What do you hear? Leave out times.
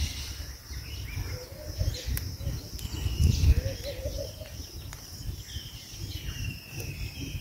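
Wild birds calling outdoors.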